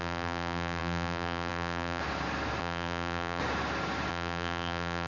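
Mobile crane's diesel engine running steadily as it hoists a steel roof truss: a continuous low rumble under an even hiss.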